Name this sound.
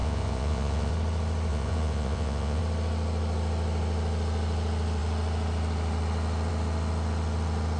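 tractor engine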